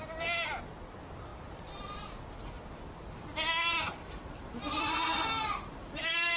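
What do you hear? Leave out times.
Goat bleating again and again.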